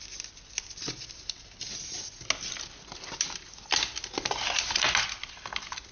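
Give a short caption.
Scattered clicks and scrapes of plastic parts and wires being handled against a plywood board.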